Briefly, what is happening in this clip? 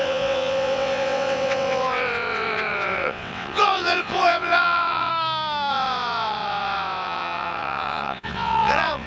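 Football TV commentator's goal call: a shout falling in pitch.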